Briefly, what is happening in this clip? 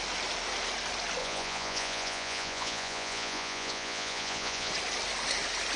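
Floodwater rushing steadily through a street, with a low engine hum underneath.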